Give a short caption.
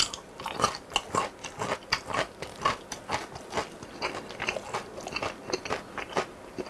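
Close-miked chewing of crispy battered fried food.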